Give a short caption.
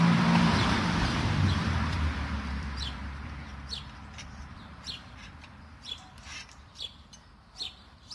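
Small birds chirping in short, high, repeated calls, over a low steady rumble.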